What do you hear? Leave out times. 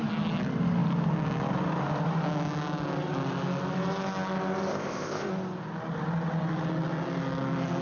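Several compact race cars' engines running hard together, a loud, steady blend of engine notes whose pitch wavers as the cars go through the turns.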